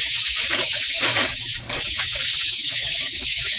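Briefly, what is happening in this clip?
Air paint spray gun hissing in repeated bursts as the trigger is pulled and released, spraying paint.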